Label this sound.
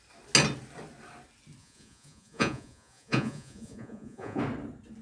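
frying pan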